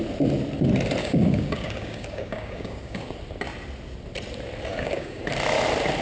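Four sharp knocks in quick succession over the first second and a half, then quieter clatter that swells near the end.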